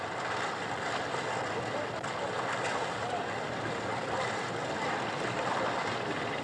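Steady rushing noise of an old passenger ferry and its harbour surroundings. Just before the end it gives way to a low, rhythmic chugging.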